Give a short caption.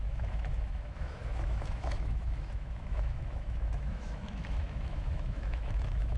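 Mountain bike rolling fast over a sandy forest trail, with heavy wind rumble on the microphone and scattered clicks and knocks from the tyres and frame.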